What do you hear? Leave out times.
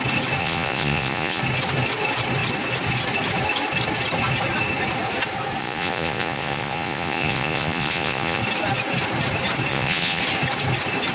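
Pan-forming machine with a vertical spindle running steadily: a low hum and a steady higher whine, with rapid, regular metallic clicking throughout.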